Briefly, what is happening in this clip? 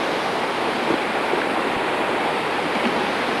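Steady rush of flowing river water, an even noise without breaks.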